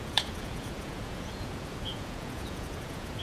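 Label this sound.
baseball bat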